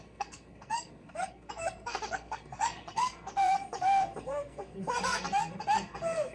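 A baby laughing in repeated quick bursts of high-pitched giggles, loudest about halfway through.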